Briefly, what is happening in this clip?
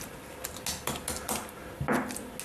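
A metal spatula pressing, patting and scraping a block of fresh butter on a wooden board: irregular clusters of soft taps and clicks with wet, squishy scrapes as the butter is shaped.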